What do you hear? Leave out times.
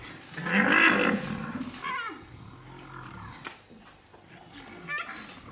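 Rhinos in a face-off.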